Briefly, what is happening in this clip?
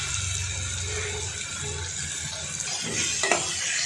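Fried taro (arbi) slices being stirred into sizzling onion-tomato masala in a metal kadai, with a steady sizzle.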